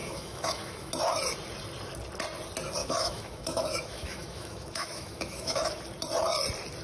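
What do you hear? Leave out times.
Potato chunks frying in oily masala in a pan, with a steady sizzle and a spatula knocking and scraping against the pan as it stirs.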